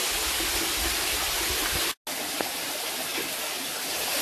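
Steady rush of a stream's running water, with low wind puffs on the microphone in the first half. The sound drops out for a moment about halfway through, at a cut.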